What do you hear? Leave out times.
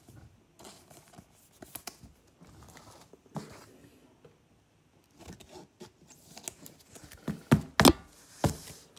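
Trading cards and their plastic sleeves and holders being handled: soft rustling and scraping with small clicks.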